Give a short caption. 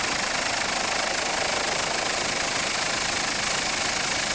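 Steady engine and rotor noise of a helicopter heard from inside its cabin, with a low hum.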